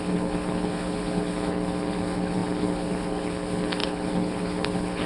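Steady electrical mains hum with its overtones and light hiss on the dispatch radio recording while the channel is idle between transmissions, with a faint click about four seconds in.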